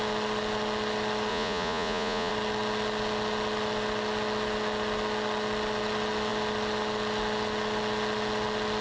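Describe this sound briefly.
Paramotor trike's engine and propeller running steadily at high power in flight.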